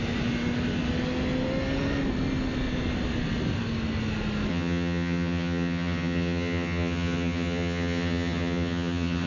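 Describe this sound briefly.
BMW S1000R inline-four engine under way at steady cruising speed, its note slowly rising and easing back several times as the throttle changes, under heavy wind and road rush on the GoPro microphone.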